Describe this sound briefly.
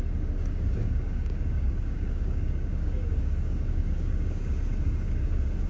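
Steady low rumble of a double-decker bus's engine and road noise, heard from inside on the upper deck, with a few faint ticks.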